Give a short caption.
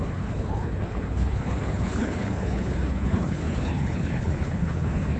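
Strong wind buffeting the microphone: a steady, low, noisy rumble with no distinct events.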